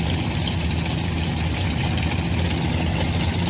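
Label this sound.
car engine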